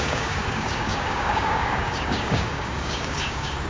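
Outdoor background of a steady low hum and hiss, with faint short bird chirps now and then.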